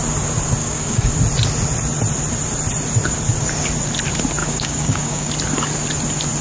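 Steady high-pitched insect drone with a few short soft clicks and mouth sounds as sauce is tasted off a finger.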